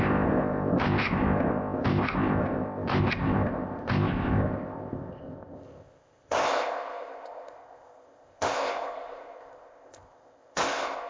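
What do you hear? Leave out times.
An Argentine DGFM Sistema Colt Model 1927 1911 pistol firing .45 ACP single shots, each with a long echoing tail.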